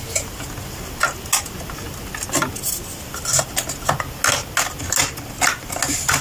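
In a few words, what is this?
wooden model parts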